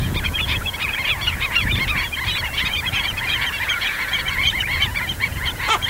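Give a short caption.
A flock of waterbirds calling, many short calls overlapping into a steady chorus over a low rumble.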